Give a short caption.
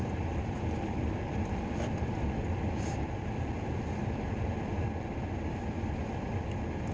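Steady low rumble inside a car's cabin from the engine idling with the heater running, with a few faint clicks.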